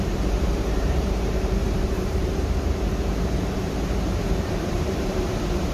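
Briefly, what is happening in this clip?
Cabin noise inside a 2014 Gillig 35-foot hybrid trolley-replica bus under way: a steady low drone from the drivetrain with an even hiss of road and air noise.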